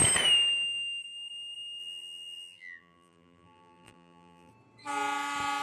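Conductor's whistle blown in one long blast of nearly three seconds, sagging in pitch as it stops: the departure signal to the train driver. About five seconds in the locomotive's horn answers with a steady blast, acknowledging the signal.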